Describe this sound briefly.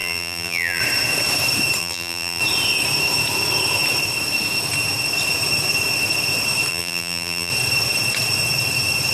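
Insects droning steadily on several high pitches.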